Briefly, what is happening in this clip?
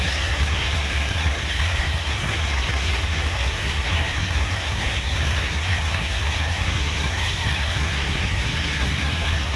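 NASCAR stock car at racing speed heard from a roof-mounted GoPro: a steady, loud wind rush and low drone. The engine's throttle lifts and reapplications are buried in it and hard to make out.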